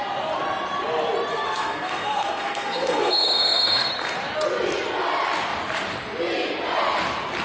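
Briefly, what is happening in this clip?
Live basketball game in a gymnasium: a basketball bouncing on the hardwood court and sneakers and voices of players and spectators echoing in the hall.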